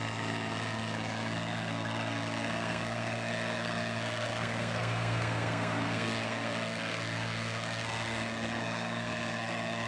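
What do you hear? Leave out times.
Oliver 1655 farm tractor engine running steadily under load as it drags a weight-transfer pulling sled down the track at a slow, constant speed.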